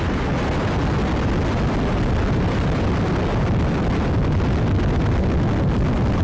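Loud, steady rushing noise that fills the whole sound, with no words or tones standing out of it.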